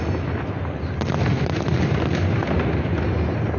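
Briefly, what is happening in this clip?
Aerial fireworks bursting in a continuous barrage: many sharp pops and crackles over a deep, steady rumble from the shell bursts.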